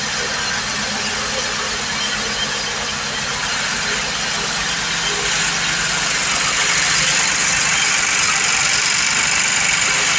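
2017 Infiniti Q60's 3.0-litre twin-turbo V6 idling steadily. It grows a little louder past the middle as the open engine bay comes near.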